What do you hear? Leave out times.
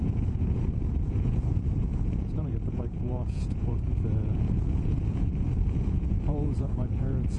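BMW F800GS parallel-twin motorcycle cruising at a steady road speed: a steady mix of engine and wind noise on the microphone.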